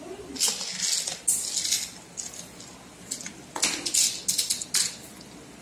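Small gold beads rattling and clicking in a plastic box as it is handled, in several short bursts that stop about four and a half seconds in.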